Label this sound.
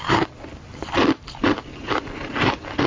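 ice chewing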